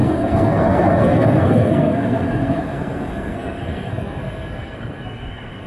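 Alstom Citadis Dualis electric tram-train running past and pulling away. Its rolling and traction noise peaks about one and a half seconds in, then fades steadily as it recedes.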